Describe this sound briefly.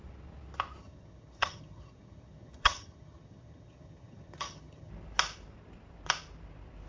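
Kitchen knife chopping mushrooms on a plastic cutting board.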